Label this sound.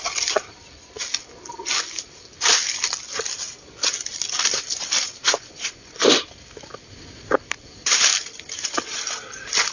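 footsteps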